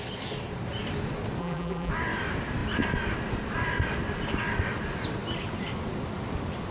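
A crow cawing about four times in quick succession near the middle, over a steady faint outdoor hiss, with a few soft knocks.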